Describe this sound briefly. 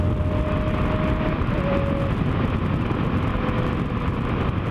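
Yamaha XT 660's single-cylinder engine running steadily at road speed, mixed with heavy wind rush on the microphone.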